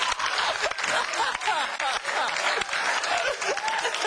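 Studio audience applauding, a dense patter of clapping that runs on under voices.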